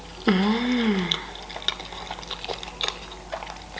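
A woman hums an appreciative 'mmm' with her mouth full, pitch rising and falling for about a second. Then come soft chewing and small wet mouth clicks as sushi rolls are eaten.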